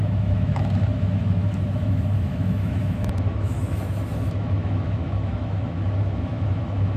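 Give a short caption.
A steady low rumble throughout, with a scatter of light clicks and taps of kitchen utensils.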